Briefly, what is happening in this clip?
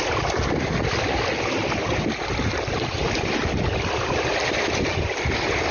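Choppy reservoir water lapping and splashing against a grassy bank, in an irregular series of small splashes over a steady wash. Wind gusts on the microphone add a low rumble.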